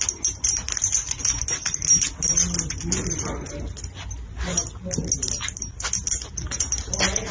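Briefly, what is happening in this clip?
Puppies moving about: a busy run of light scratchy clicks and rustles, with a few short, faint animal sounds.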